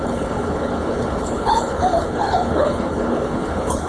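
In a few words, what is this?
puppy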